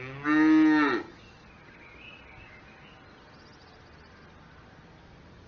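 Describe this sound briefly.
Cows mooing.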